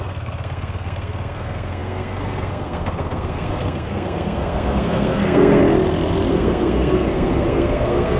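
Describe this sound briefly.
KTM 390 Adventure's single-cylinder engine running at low speed with road and traffic noise.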